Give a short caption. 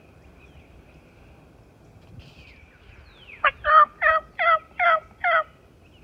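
A man imitating a hen turkey's yelps with his mouth, without a turkey call.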